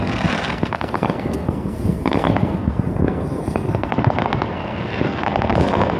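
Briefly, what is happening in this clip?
Many fireworks going off at once: bangs and pops in close succession, with no pause.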